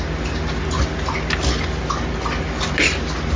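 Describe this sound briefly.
A dog lapping water from a bowl in the background: faint, irregular wet ticks and splashes.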